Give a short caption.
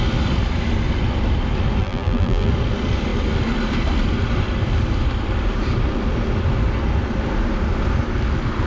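Wind rushing over a handlebar-mounted action camera on a moving bicycle, a steady low roar, with the hum of car traffic in the lanes alongside.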